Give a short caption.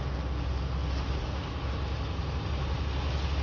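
Container lorry's engine running with a low, steady drone heard inside the cab, under an even hiss of rain and wet tyres on the road.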